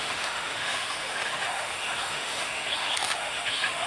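Open-air ambience after a train has gone: birds chirping with many short rising and falling calls over faint distant voices, with a couple of sharp clicks about three seconds in.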